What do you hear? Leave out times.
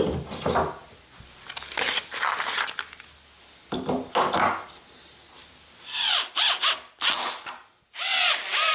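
Cordless drill running in short bursts, its motor spinning up and down as it pre-drills and drives screws to fasten invisible hinges into a door and its jamb.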